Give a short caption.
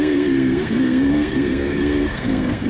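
Husqvarna TE300 two-stroke dirt bike engine revving up and down continually as it is ridden off-road, its pitch rising and falling with the throttle.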